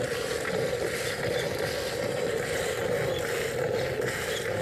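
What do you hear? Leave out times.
Milk squirting by hand from a cow's teats into a steel bucket of frothy milk, a steady hissing splash.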